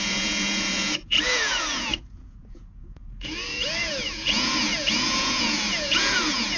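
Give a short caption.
Makita 18V cordless drill running in two spells into wood.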